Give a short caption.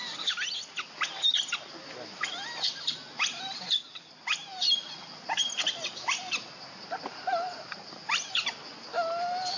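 Forest ambience: a steady high insect drone, with short hooked chirping calls repeated now and then, and scattered sharp clicks and rustles.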